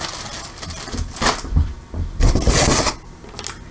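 Trading cards and packaging being handled: soft rustling and light clicks, with a louder rustle about two and a half seconds in.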